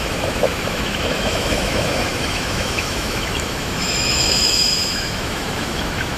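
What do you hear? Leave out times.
Scuba regulator breathing heard underwater.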